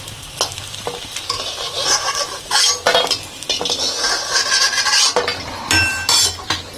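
A metal spoon scraping and clinking against a kadhai while pieces of gond (edible gum) sizzle as they fry in a little ghee. A few ringing metal clinks come about five and a half seconds in.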